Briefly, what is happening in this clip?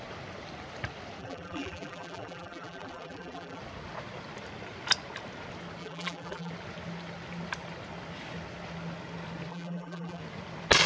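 Two shots from a Henry Mini Bolt single-shot .22 rifle firing .22 Short rounds.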